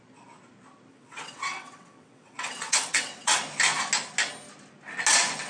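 African grey parrot banging its food bowl around in the bowl holder on its play stand: a run of irregular clanks and rattles, with a few about a second in, a busy stretch in the middle and the loudest clank near the end.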